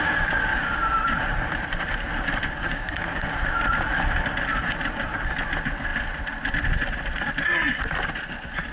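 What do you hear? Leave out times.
Wheeled dryland dog-sled rig rolling along a dirt trail behind a running husky team: steady rolling noise with a faint wavering whine and scattered clicks and knocks from the ground.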